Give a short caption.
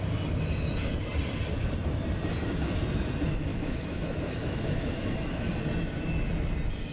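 BNSF intermodal freight train's double-stack container cars and trailer-on-flatcar cars rolling past at speed: a steady loud rumble of steel wheels on rail with clacking throughout and a few faint high squeals.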